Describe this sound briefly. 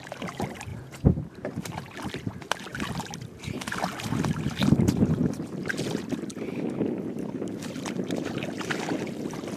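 Choppy lake water splashing and lapping close to a small boat, with wind on the microphone.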